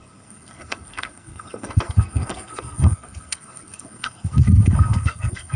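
Scattered clicks and knocks of a fishing rod being handled and pulled from its holder on a bamboo raft, then heavier low thumps from about four seconds in as the rod is lifted and struck.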